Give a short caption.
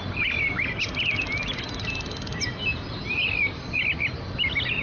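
A busy chorus of small songbirds chirping and trilling over a steady high-pitched insect buzz.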